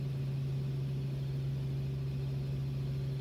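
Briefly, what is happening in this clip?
Helicopter in flight heard from inside the cabin: a loud, steady drone with a strong low hum that does not change.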